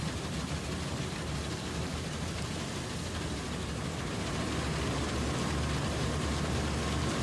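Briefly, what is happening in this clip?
New Holland Clayson combine harvester running steadily as it cuts and threshes wheat, its diesel engine and machinery making a continuous drone.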